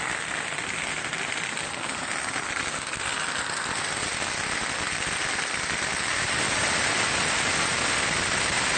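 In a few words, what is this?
firecrackers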